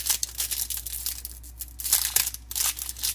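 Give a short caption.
Foil wrapper of a Topps Series 1 baseball card pack being torn open and crinkled by hand: a dense, irregular crackling of the foil.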